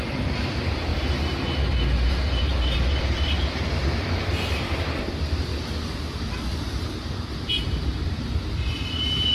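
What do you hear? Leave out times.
Steady noise of busy multi-lane city street traffic.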